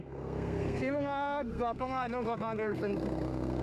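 Voices talking and calling out over the steady low rumble of a motorcycle engine.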